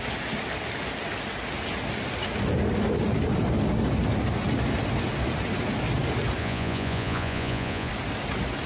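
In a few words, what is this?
hail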